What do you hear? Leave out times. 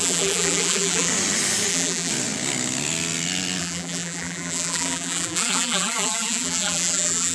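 Several motocross dirt bikes racing past on a dirt track, their engines revving up and falling off over and over as the riders work the throttle. Several engines overlap, each rising and falling in pitch.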